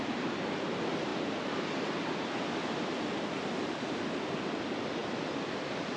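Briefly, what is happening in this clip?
Steady rushing noise of moving water, with no distinct beats or swells.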